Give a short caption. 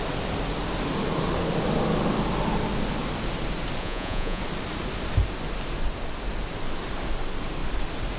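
Insect chorus at a field edge.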